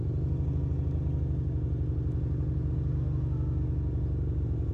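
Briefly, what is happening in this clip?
A 2006 Ducati Monster 620's air-cooled V-twin runs at low revs under the rider with a steady, even throb.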